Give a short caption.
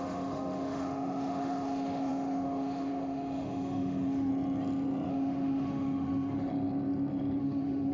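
Race jet boats running fast on the river, their engines a loud, steady drone.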